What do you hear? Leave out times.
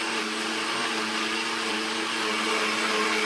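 Electric blender running steadily, blending pomegranate seeds, lemon and ginger with water.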